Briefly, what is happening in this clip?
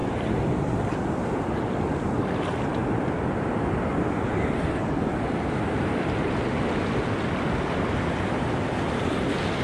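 Ocean surf breaking and washing around the wader's legs in a steady, loud rush.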